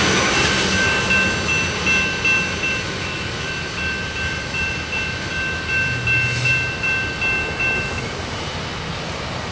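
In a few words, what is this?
freight train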